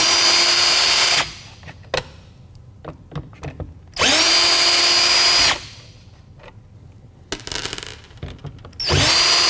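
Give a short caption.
Cordless drill-driver backing out the small screws around an instrument-cluster lens.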